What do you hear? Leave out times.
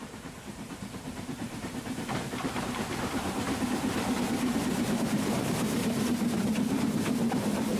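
Narrow-gauge 2-10-2T steam tank locomotive working uphill as it approaches and passes.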